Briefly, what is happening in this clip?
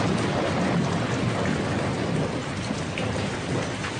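Steady rain with rolling thunder.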